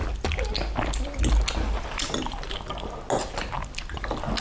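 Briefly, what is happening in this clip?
Close-miked eating sounds: spaghetti being slurped and chewed, with a steady run of short, wet mouth clicks and smacks.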